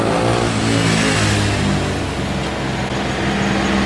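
A motor vehicle's engine running close by: its pitch slides in the first second, then holds steady.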